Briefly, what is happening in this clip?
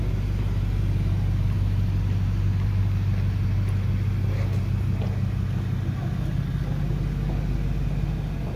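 Porsche Panamera Turbo's twin-turbo V8 idling steadily, with no revving.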